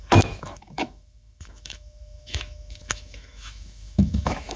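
Plastic interior trim piece being pried up by hand: one sharp click about a third of a second in, then a few lighter clicks and some rustling handling noise near the end.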